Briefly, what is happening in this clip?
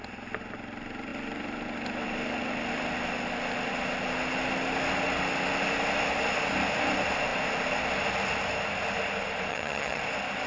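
ATV engine running as it rides along a dirt trail, its pitch rising and falling with the throttle over rolling road noise.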